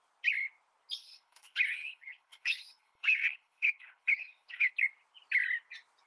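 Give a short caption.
California thrasher singing.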